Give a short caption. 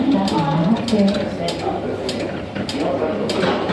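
Working model of a 7A Rotary telephone switching system running, its motor-driven rotary selectors and relays clicking and ratcheting in many sharp, irregular clicks as a call is set up, with a person's voice alongside.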